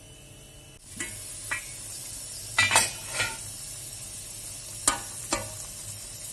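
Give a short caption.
Diced lamb simmering in its own juices, with no water or oil added, in a stainless steel pot, while a wooden spoon stirs it and knocks and scrapes against the pot.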